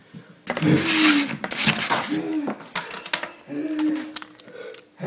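A person's short wordless voice sounds, with rustling and a few sharp clicks as the phone camera is handled.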